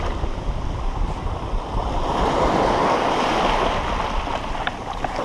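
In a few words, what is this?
ocean waves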